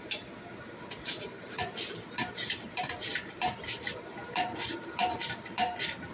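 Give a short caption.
A 5/16 wrench working a bolt on an air compressor.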